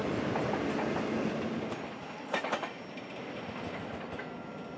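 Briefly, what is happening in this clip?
Work-train cars rolling past on steel rails, the wheels clacking over joints and switches.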